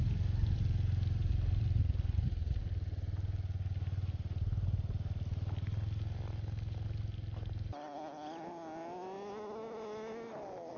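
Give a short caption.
Motor vehicle engine running steadily under way, a strong low hum.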